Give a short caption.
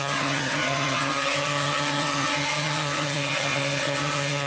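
Yamaha R1 inline-four motorcycle engine running on a stand at high, steady revs while it is deliberately run to destruction.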